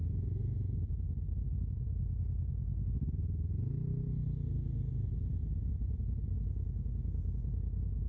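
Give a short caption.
Side-by-side UTV engine running at low speed.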